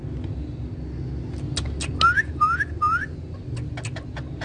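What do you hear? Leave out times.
Indian ringneck parakeets calling.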